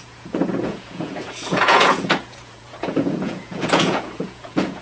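PVC pipes and plastic fittings knocking and clattering as they are handled and fitted together: irregular knocks and scrapes, loudest about two seconds in.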